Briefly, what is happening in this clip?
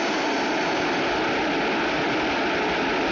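DB class 143 electric locomotive heading a regional train as it pulls out, giving a loud, steady rushing noise.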